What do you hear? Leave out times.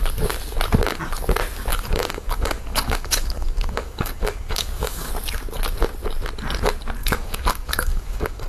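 Cake being eaten up close: continuous crunching and chewing.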